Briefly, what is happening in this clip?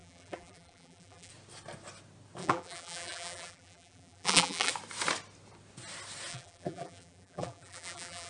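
Wooden rolling pin rolling shortcrust dough on a floured worktop, in short strokes with scraping, rustling passes and a few light knocks, mixed with hands patting and smoothing the dough.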